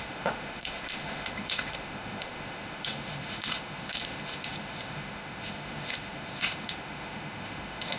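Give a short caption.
Combination pliers gripping, cracking and snapping components and hardened glue off a laptop charger's circuit board: irregular sharp clicks and cracks, with a couple of short scrapes.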